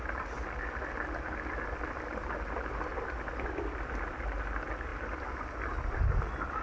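Beef stew with potatoes and carrots simmering in a wok on a gas stove, a faint steady bubbling hiss. A few low bumps come near the end.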